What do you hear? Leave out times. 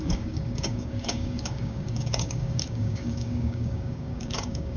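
Scissors snipping through silver mesh ribbon.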